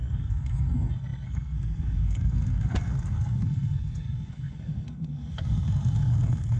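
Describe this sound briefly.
Miniature 7¼-inch gauge locomotive running over the track directly above a low microphone: a deep rumble of steel wheels on rail with scattered clicks at the rail joints.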